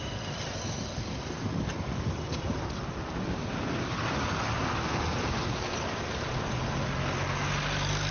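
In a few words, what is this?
truck engine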